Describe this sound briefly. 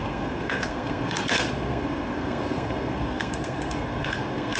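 Scattered keystrokes and clicks on a computer keyboard and mouse, a few at a time in short groups.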